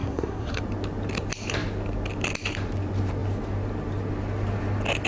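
Small sewing snips cutting away excess fabric from a buttonhole backing: a few short, crisp snips in small clusters, over a low steady hum.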